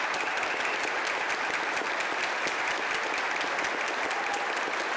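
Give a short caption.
A large church congregation applauding, with steady, sustained clapping throughout.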